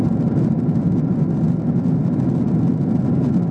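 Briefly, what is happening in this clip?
Cabin noise of a Boeing 777-300ER at cruise, heard inside the economy cabin at a window seat: the even drone of airflow and the GE90-115B engines, a loud, low, unchanging roar with a few faint steady hums above it.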